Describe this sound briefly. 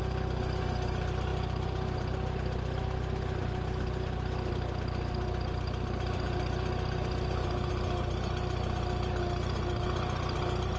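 Minneapolis-Moline 302 propane tractor engine idling steadily, heard close up from a microphone on its hood.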